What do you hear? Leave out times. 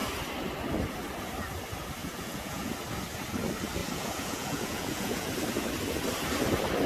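Sea surf breaking and washing in on a beach, with wind buffeting the microphone.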